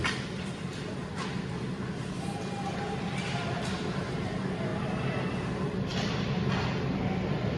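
Ice hockey play in an indoor rink: a steady low hum with faint scrapes and knocks of skates and sticks on the ice, and distant voices.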